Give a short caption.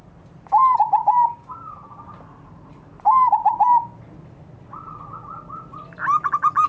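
Zebra dove (perkutut) singing: short bursts of rapid staccato cooing notes.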